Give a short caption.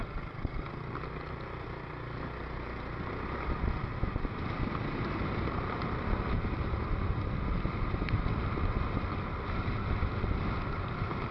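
Motorcycle riding along a road: steady engine and road rumble with wind noise, muffled by the action camera's waterproof housing.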